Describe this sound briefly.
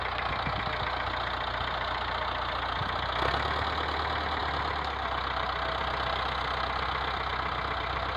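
Farm tractor's diesel engine running while it tows a trailer down a slope.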